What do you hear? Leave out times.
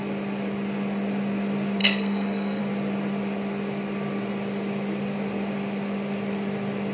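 Steady hum of a rolled ice cream machine's refrigeration unit beneath its frozen steel pan, with a metal spatula scraping and tapping the ice cream mixture across the pan.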